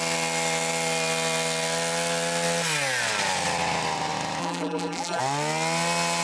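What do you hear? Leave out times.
Small two-stroke engine of a walk-behind power brush sweeper running at high revs while its brushes sweep snow.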